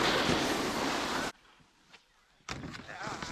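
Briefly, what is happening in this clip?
Wind buffeting the microphone over a snowboard carving on packed snow, with long hissing scrapes as the board slides; one of them comes as the board slides across a tube feature. The sound cuts off suddenly a couple of times.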